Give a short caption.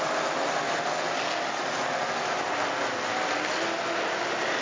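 Several dirt-track modified race cars' engines running at racing speed, heard together as a dense, steady drone whose overlapping pitches keep rising and falling as the cars go through the turns.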